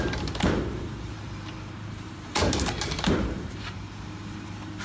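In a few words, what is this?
bat hitting ball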